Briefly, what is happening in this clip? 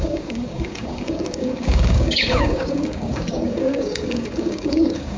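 A flock of budgerigars feeding together: short bursts of high chirping and chatter over a lower, repeated pulsing call, with scattered sharp clicks and a few low thumps.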